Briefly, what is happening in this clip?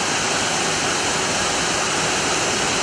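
Partly frozen waterfall, water pouring down icy rock ledges in a steady, even rush.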